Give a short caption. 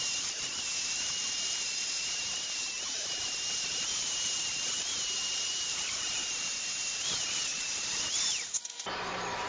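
Corded angle grinder with a cut-off wheel cutting into a steel casing.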